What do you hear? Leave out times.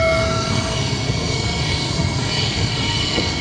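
Jet engines of an Ilyushin Il-76 transport taxiing.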